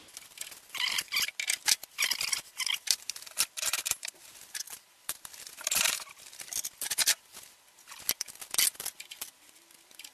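A steel three-jaw lathe chuck being fitted by hand onto a lathe's spindle back plate: an irregular run of metal clicks, clinks and short scrapes as it is pushed onto its studs and seated.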